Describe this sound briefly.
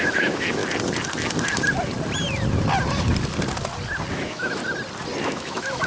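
A flock of tundra swans (Bewick's swans) giving many short honking calls, with ducks calling among them.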